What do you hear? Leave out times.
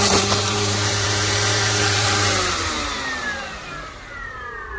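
Ryobi 40V HP brushless string trimmer, its motor mounted directly at the head, running at a steady speed while the line whips through dry grass and weeds, with clicks and knocks as it hits debris.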